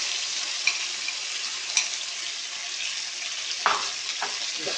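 Blended spice paste and sliced ginger frying in hot oil in a pot, a steady sizzle. A few short light knocks sound over it, about four in all.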